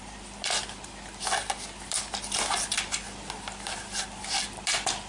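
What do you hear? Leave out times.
A cat pawing and biting at a plastic toy lightsaber blade.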